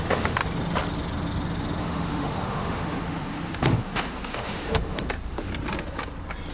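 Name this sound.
car door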